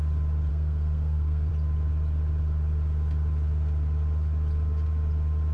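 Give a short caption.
Tractor engine running steadily, heard from inside the cab as a loud, even drone.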